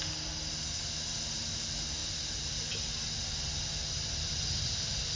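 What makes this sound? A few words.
gas hiss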